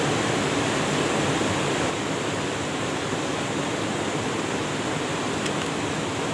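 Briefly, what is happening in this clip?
Steady rushing, hiss-like noise of running water, like a nearby stream or small waterfall.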